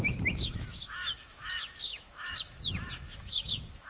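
A group of birds calling and chattering: many short, overlapping squawks and chirps repeated rapidly, with a low rumbling noise underneath.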